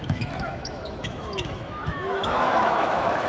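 A basketball being dribbled on a hardwood court, its bounces coming as sharp thuds with sneaker squeaks in between. Near the end a louder rush of noise builds up.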